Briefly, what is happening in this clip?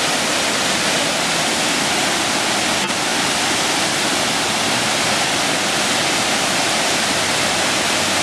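River water pouring steadily over a low rock step into a small cascade, a constant rushing of white water.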